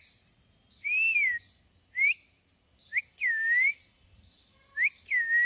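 Clear two-part whistles, like a wolf whistle: a short rising note then a longer note that falls away, heard three times.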